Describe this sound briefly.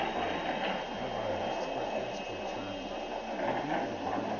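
Ambient meditation soundscape of tinkling wind chimes over a steady drone, with a faint, barely audible voice murmuring underneath, as in a subliminal affirmation track.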